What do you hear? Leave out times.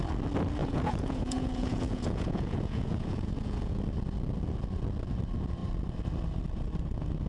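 Racing motorcycle engine at high revs under load, its pitch rising and falling with throttle and gear changes, with heavy wind noise on the on-board microphone.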